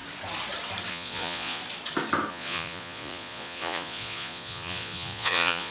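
Steady rushing, hiss-like background noise with a few light knocks. A sharp metallic clank near the end as a large aluminium wok is set down on a gas stove's burner grate.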